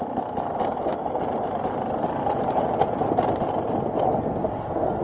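Enduro motorcycle riding on a dirt track, heard from a helmet camera: a steady, muffled mix of engine and wind noise, with a few light clicks.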